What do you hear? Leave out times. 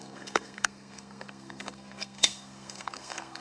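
Scattered clicks and light knocks from a handheld camcorder being moved and repositioned, over a steady low hum.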